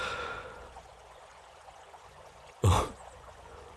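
A man's voice in the pause between lines: a soft breath out just after the start, then one short, loud voiced sigh or 'hm' about three seconds in, over a faint steady hiss.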